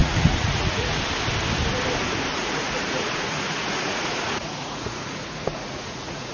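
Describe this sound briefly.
Waterfall plunging into a rocky pool: a loud, steady rushing of falling water.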